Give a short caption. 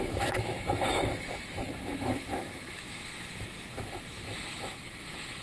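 Rubber boat under way.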